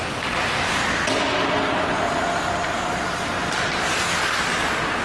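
Ice hockey rink during play: a steady arena hum with sharp clacks of stick on puck, the clearest about a second in and again near four seconds.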